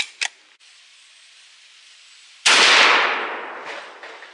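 Two quick clicks as the pump-action shotgun is handled, then, about two and a half seconds in, a single loud shotgun blast firing 00 buckshot, its report dying away over the next two seconds.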